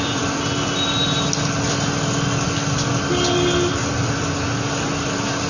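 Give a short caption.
Fully automatic paper plate and dona making machine running steadily: a constant mechanical drone with a steady electric hum.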